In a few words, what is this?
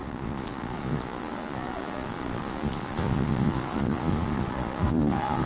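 wind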